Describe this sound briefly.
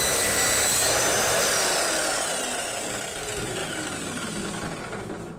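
Handheld electric circular saw running and cutting a thin strip off a board.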